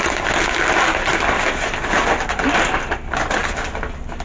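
Plastic packaging crinkling and rustling in the hands as small tripod accessories are unwrapped. The crinkling is busiest in the first second and thins out toward the end.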